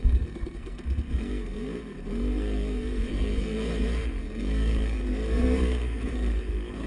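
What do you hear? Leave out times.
Dirt bike engine revving up and down as the throttle is worked.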